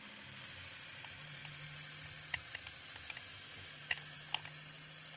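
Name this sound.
RC boat motor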